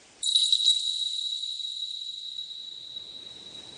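A high, bell-like chime struck once about half a second in, its clear single-pitched ring fading slowly over about four seconds.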